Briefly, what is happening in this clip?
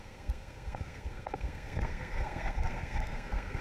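Rushing river current with a low rumble on the microphone, broken by irregular sharp knocks and clicks.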